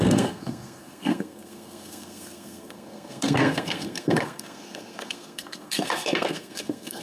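Handling noise of a car's electric cooling fan assembly, its plastic shroud and fan motor moved about on a bench: one loud clunk at the start, then scattered knocks and clicks.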